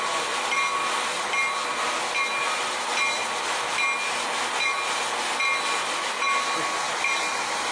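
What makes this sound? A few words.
train bell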